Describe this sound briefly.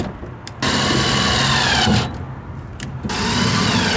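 DeWalt cordless driver running self-tapping screws through a plastic door map pocket into the sheet-metal door. It runs in a series of bursts.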